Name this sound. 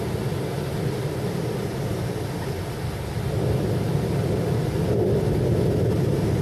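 thunder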